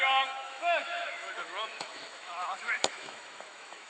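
Players' voices calling across a football pitch, then a single sharp kick of a football about three seconds in, a shot on goal.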